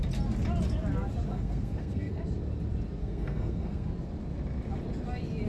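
Steady low rumble of a car's road and engine noise heard from inside while driving, with faint voices talking over it.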